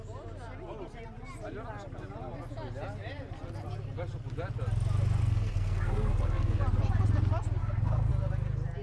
market, Oprtalj, Croatia - small talks
sunday, antique market, slowly walking around, voices - small talks, bargaining, car, vinyl plate
9 September 2012, ~12:00